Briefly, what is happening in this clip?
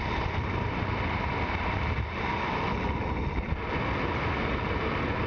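Freefall wind rushing over a helmet-mounted camera, a loud steady rush of air.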